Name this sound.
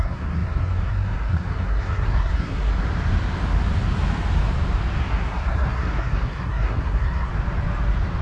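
engine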